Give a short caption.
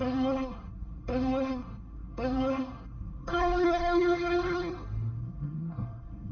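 Car horns in stopped traffic.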